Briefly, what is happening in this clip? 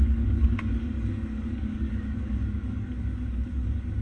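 Fire engine driving at road speed.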